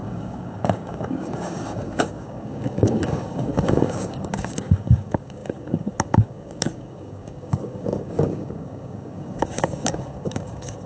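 Handling noise: scattered light clicks, taps and rustling, with a few sharper knocks in the middle and near the end.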